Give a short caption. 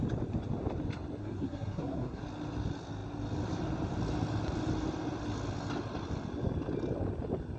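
Hidromek 102B backhoe loader's diesel engine working under load as it moves earth.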